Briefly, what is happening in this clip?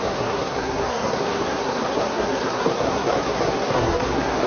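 SM42 diesel locomotive approaching with a short passenger train: a steady rushing noise of the engine and wheels on the rails that grows gradually louder as it nears.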